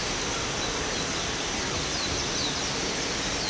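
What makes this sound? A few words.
bird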